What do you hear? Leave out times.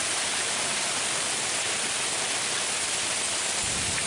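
Heavy hail falling with rain.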